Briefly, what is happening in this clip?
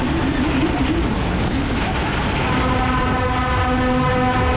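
Matterhorn fairground ride running at full speed, heard from a seat: a constant loud rush of wind and rumble from the cars on the track.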